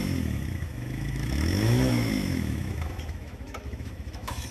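Suzuki GS 150's single-cylinder four-stroke engine being blipped on the throttle: its pitch falls from one rev as the sound begins, rises and falls again about two seconds in, then settles to idle. Two short sharp clicks come near the end.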